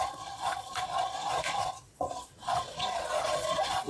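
A utensil scraping and stirring tomato sauce around a steel wok, faint and intermittent with a few small clicks, loosening the browned bits stuck to the pan.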